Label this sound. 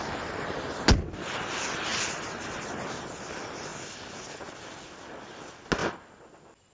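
burning matches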